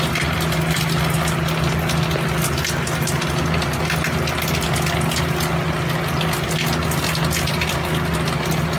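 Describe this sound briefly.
Steady rain falling, with single drops ticking at irregular moments throughout.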